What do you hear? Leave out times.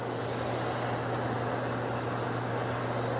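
Handheld propane torch burning steadily, its flame hissing as it melts a stick of seaming wax, over a steady low hum.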